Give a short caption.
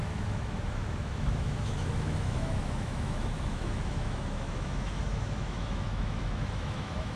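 Street ambience: a steady low rumble of passing car traffic.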